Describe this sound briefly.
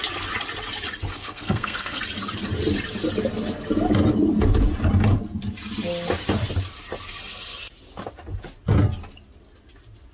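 Kitchen tap running into the sink, with splashing and things being handled and knocked in the basin.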